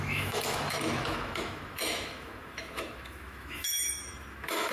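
A hand wrench clicking and clinking against the steel footpeg mount and its bolt, with irregular sharp metal knocks and one ringing clink just before four seconds.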